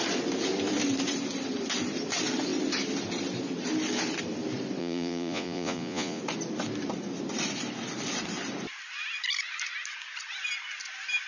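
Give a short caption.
A knife cutting into a banana plant's soft trunk, heard as a few sharp clicks and snicks over a faint, wavering outdoor background.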